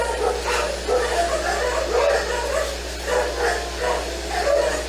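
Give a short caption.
Dogs howling and yipping, a continuous run of short, wavering, overlapping calls.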